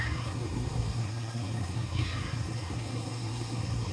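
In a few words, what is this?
cat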